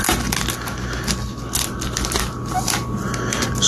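Rigid plastic card top loader and the trading cards inside it being handled: scattered light clicks and rustles of plastic and card.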